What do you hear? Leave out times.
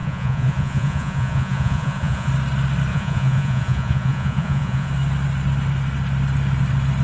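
Homemade Vietnamese rice combine harvester running steadily as it cuts rice.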